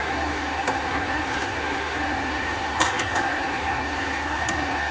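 Stand mixer motor running steadily, its flat beater turning flour into a dough in a stainless steel bowl, with a few light clicks about half a second in and again about two and a half seconds in.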